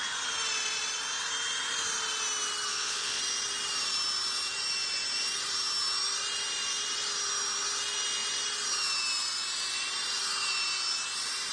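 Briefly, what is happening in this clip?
Handheld electric buffer spinning a foam Powerball polishing ball against a boat hull, its motor whining steadily over the hiss of the pad rubbing in polish.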